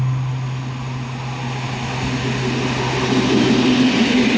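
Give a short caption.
Two coupled EN57AKM electric multiple units passing through the station without stopping.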